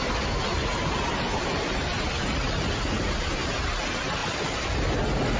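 Steady heavy rain, a dense even hiss with a deep low rumble underneath.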